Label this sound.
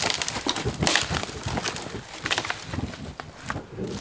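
truck engine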